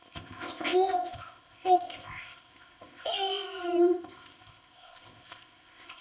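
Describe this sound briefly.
A toddler makes wordless vocal sounds in a bath: two short calls.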